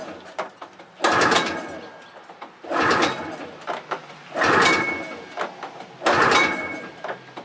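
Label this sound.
pull starter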